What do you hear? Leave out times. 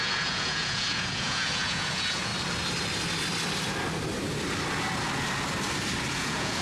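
Boeing 767-300 jet airliner's twin turbofan engines on landing on a wet runway.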